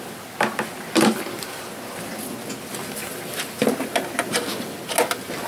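Pieces of cork bark being set by hand into a glass terrarium, knocking and scraping against the glass and the tank's fittings: scattered light knocks, a louder cluster about a second in, and a quick run of knocks near the end with the sharpest one just before it stops.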